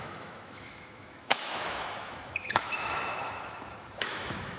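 Badminton rackets striking a shuttlecock during a doubles rally: three sharp hits, each about a second and a half after the last, the first the loudest, each ringing on in a large hall. Shoes squeak briefly on the court floor between the first and second hits.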